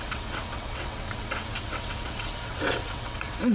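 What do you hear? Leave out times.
Close-up mouth sounds of a person eating rice and sardine by hand: small wet chewing clicks and lip smacks throughout.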